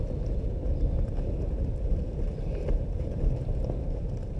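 Young Holstein heifers walking through a straw-and-muck yard, their hooves shuffling and clicking faintly over a steady low rumble.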